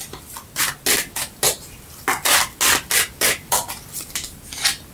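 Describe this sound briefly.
A deck of tarot cards shuffled between the hands.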